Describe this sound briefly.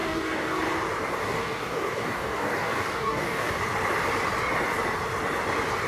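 A WAP4 electric locomotive and its superfast express coaches passing at speed.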